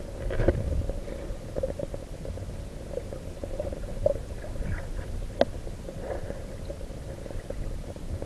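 Muffled underwater sound of a river heard through a submerged camera: a low, steady rumble of water with a faint constant hum and scattered small clicks and knocks, the sharpest about five seconds in.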